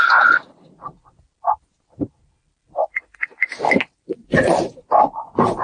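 A door opening at the start, with a brief high squeak. After a quiet stretch come scattered short knocks, taps and rustles of objects and papers being handled at a desk.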